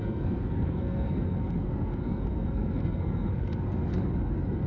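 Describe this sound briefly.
Airbus A320's jet engines and rushing air heard inside the cabin during the climb after takeoff.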